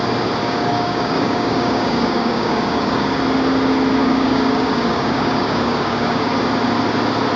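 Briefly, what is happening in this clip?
Loud, steady din of a ship's engine room: diesel engines, pumps and other machinery running together, with several steady whining tones over the roar.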